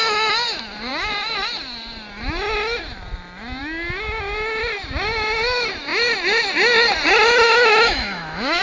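Hyper 7 RC buggy's motor revving up and down over and over as it is driven hard through turns, its pitch climbing and dropping about once a second, loudest shortly after the middle.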